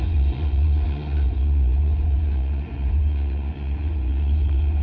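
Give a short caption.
Loaded coal dump trucks (Hino 500) drive past close by, their diesel engines running loudly.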